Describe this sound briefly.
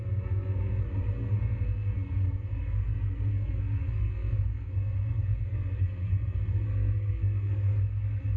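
Mazda NB Miata's four-cylinder engine heard from inside the cabin while driving, its revs rising and falling several times as it accelerates and shifts, over a heavy steady low rumble.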